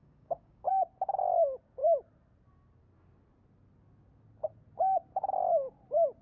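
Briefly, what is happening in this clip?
Caged male spotted dove cooing.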